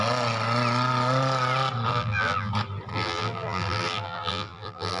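Engine of a 1000cc-class off-road 4x4 revving hard at high, fairly steady revs, with brief dips in the throttle about two, three and nearly five seconds in.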